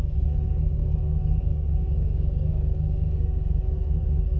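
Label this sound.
car engine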